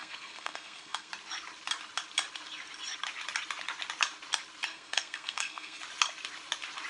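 A spoon stirring and folding a thick homemade tartar sauce of mayonnaise, relish and mustard in a bowl, clicking and scraping against the bowl in quick, irregular strokes.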